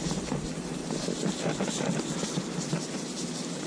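A seasoning shaker being shaken over a glass baking dish: faint, irregular little ticks and rattles as the salt and pepper sprinkle out.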